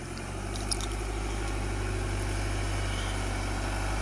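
Chevrolet Colorado's 2.8-litre four-cylinder Duramax turbodiesel running at low revs as the truck crawls over a rocky off-road trail. The engine note grows louder about half a second in, then holds steady.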